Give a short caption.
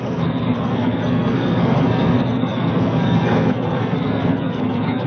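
Steady in-cab drone of a semi truck cruising at highway speed: low diesel engine hum under continuous tyre and road noise.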